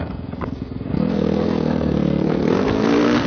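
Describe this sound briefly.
2015 Yamaha YZ250F four-stroke single-cylinder motocross bike engine being ridden hard, its pitch repeatedly climbing and dropping as the throttle is opened and shut around the track. A loud rushing noise runs over it.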